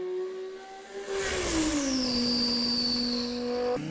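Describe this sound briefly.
A man imitating a supercar cold start with his voice, blowing through a paper towel roll. A steady engine-like hum drops in pitch.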